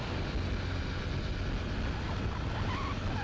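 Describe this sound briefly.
Loud wind rumble on the microphone of a moving motorcycle, with the engine running steadily underneath.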